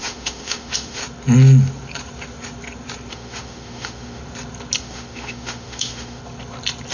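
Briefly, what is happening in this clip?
A person eating bossam, boiled pork with kimchi and greens, close to the microphone.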